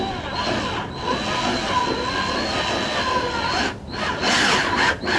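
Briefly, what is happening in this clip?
Power drill driving a self-tapping screw through a plastic diffuser into a car's rear bumper.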